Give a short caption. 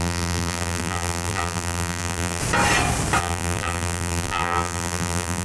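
Metal spatula scraping and turning diced green chilies on a hot steel flat-top griddle: about a dozen short, irregular scrapes over a steady frying sizzle.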